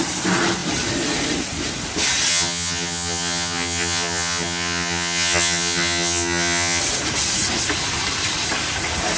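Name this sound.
water spray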